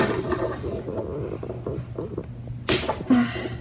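Plastic toy fence pieces from a Shopkins Happy Stables playset being handled and pushed into place, with faint taps and rustles and one sharper click about three seconds in. The fence is hard to fit into the stable.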